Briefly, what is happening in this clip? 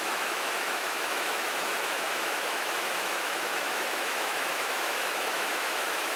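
A 76 m mountain waterfall cascading over rock in thin streams, a steady, even rush of falling and splashing water.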